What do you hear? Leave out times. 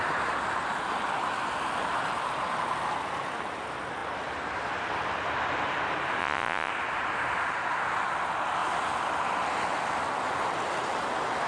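Steady road traffic noise.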